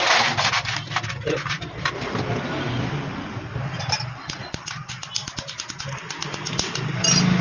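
Small metal motorcycle clutch parts being handled, with a run of quick light clicks through the second half, over a steady low hum.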